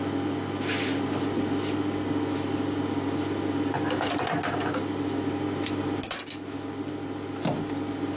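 Steady hum of an industrial sewing machine's motor running idle, not stitching. Over it are scattered clicks and rustles as the cotton fabric and elastic are handled, with a quick cluster of clicks about four seconds in.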